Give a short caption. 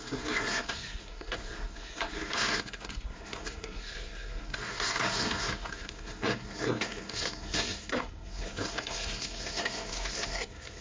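Scale RC rock crawler on an Axial chassis working its way over rocks: its electric motor and gear drivetrain whir on and off, with many clicks and knocks from tyres and chassis striking the stone.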